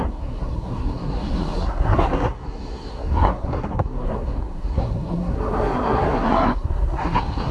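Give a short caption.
Airflow from paraglider flight buffeting the camera microphone: a loud, continuous low rumble that swells and drops in irregular gusts.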